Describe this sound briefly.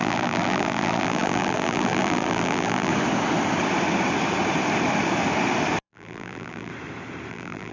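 Rain-swollen, muddy river water spilling over a low concrete weir and churning below it.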